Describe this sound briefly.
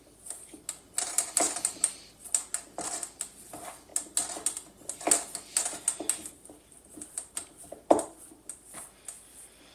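Metal spoon stirring a thick peanut butter powder and casein protein dough in a stainless steel bowl: irregular clinks and scrapes of the spoon against the bowl.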